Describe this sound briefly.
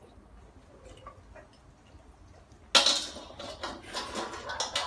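A dog eating dry kibble from a stainless steel bowl: crunching and chewing, with kibble and muzzle clattering against the metal bowl.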